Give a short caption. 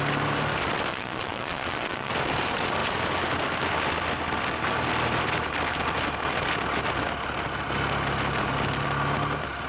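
Freshly rebuilt BSA A65 Thunderbolt 650 cc parallel-twin engine running on the move, its revs climbing and falling back several times. Heavy wind rush over the microphone.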